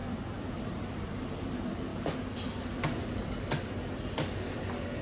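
A steady low mechanical hum with four sharp, evenly spaced knocks near the middle, about two-thirds of a second apart, and one more near the end. The knocks are a knife chopping into fish.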